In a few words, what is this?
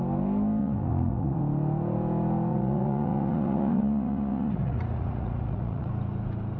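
car engine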